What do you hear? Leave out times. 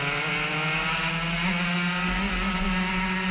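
Racing kart engines heard from on board: the kart's own engine revs up on the straights and drops off into the corners, again and again, with the engines of the karts running close around it crossing its note.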